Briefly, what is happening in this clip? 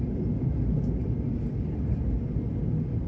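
Cabin noise of an MD-80 airliner on its takeoff run and initial climb.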